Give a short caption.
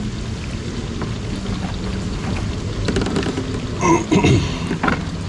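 Wet crab-trap rope being hauled up hand over hand against the side of a kayak, with water dripping and splashing off the line over a steady low wash.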